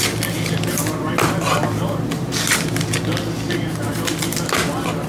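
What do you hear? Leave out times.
Trading cards and their packaging being handled on a table.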